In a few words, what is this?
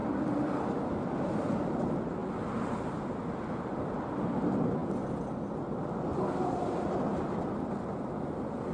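wind noise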